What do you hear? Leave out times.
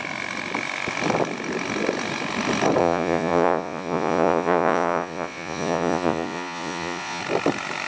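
Paramotor engine idling steadily behind the pilot, with gusts of wind buffeting the microphone in irregular loud surges that cover it at times.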